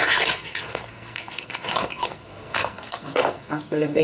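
Cardboard perfume box being opened and handled, with the bottle slid out: a burst of rustling and scraping in the first half-second, then a few shorter scrapes and knocks.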